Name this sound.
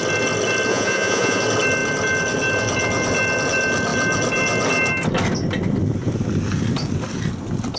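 crossing bell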